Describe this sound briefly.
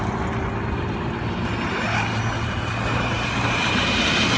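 Two 6S brushless electric RC monster trucks driving on loose desert dirt: electric motor whine and tyres scrabbling over dirt and gravel.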